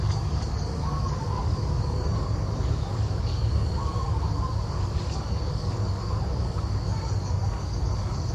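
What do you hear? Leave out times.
Steady high-pitched drone of insects, over a low steady rumble.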